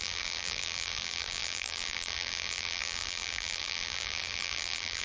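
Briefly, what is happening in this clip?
Lamb chops sizzling steadily in hot oil in a cast-iron skillet, with a few light clicks of metal tongs against the pan and chops as they are turned.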